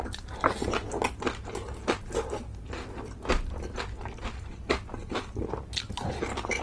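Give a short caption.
Close-miked eating of dahi puri: crisp puri shells filled with yogurt being bitten and chewed, with many sharp crunches all the way through.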